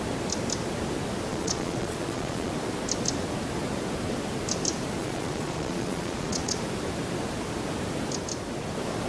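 A small bird giving short, high chirps, mostly in quick pairs, repeated every second or two over faint forest ambience.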